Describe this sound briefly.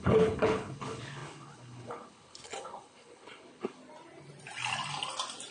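Metal pots and utensils being handled: intermittent knocks, clinks and scrapes.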